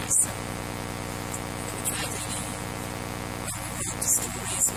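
Steady electrical hum with three short, sharp hissing bursts: one about half a second in and two more after four seconds.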